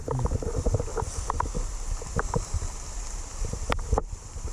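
Rustling and small irregular knocks from handling and movement in dry leaf litter, with wind buffeting the microphone. The wind grows loudest near the end, over a steady high hiss.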